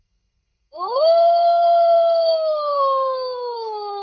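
A wolf's single long howl, beginning about a second in: it rises quickly in pitch, holds, then slowly slides down.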